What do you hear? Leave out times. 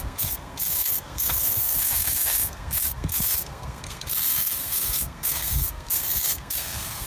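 Aerosol can of AMSOIL Heavy Duty Degreaser spraying in short and longer bursts, the hiss stopping and starting many times. A few low rumbles come through.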